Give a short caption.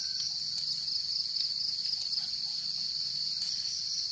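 A dense insect chorus.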